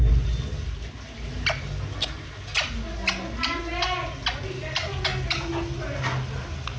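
Pet parrot giving kisses: about a dozen sharp, wet smacking clicks at irregular intervals, with short wavering chirpy calls between them around the middle.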